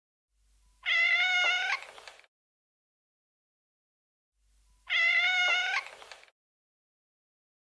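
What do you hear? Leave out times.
A cat's meow.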